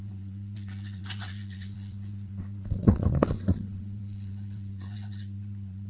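A micro servo in the model glider's tail drives the rudder back and forth, giving a short burst of buzzing about three seconds in. A steady low electrical hum runs underneath.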